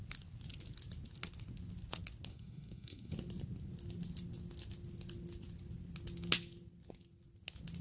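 Wood campfire burning, crackling with many sharp pops over a steady low rush of flame; the loudest pop comes just before six and a half seconds in.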